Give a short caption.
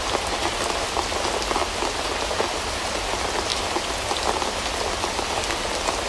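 Steady rain falling: a constant hiss dotted with many small drop ticks, even throughout.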